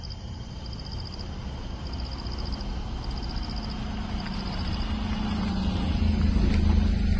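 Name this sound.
car engine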